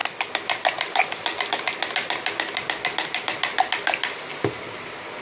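Metal spatula clicking against the wall of a plastic beaker as ultrasound gel is stirred by hand, about five quick taps a second. The stirring stops about four seconds in, followed by one soft low thump.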